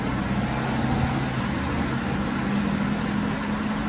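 Steady low background rumble with a faint hum, even throughout.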